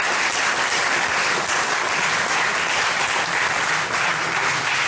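A large seated audience applauding: many hands clapping together at a steady level.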